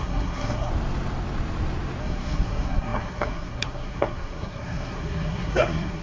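Car driving slowly on a snow-covered road: a steady low engine hum and tyre noise. A few light clicks come around the middle, and a short pitched sound about five and a half seconds in.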